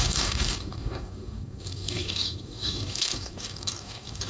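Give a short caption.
Dry branches and twigs crackling and snapping as they are broken and gathered for firewood.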